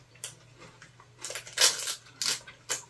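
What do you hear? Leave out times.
Kit Kat wrapper crinkling and tearing as it is handled.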